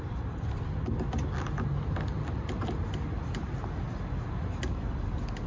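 Scattered small clicks and taps of a T25 Torx key working a tight screw loose on a car's door handle, over a steady low rumble.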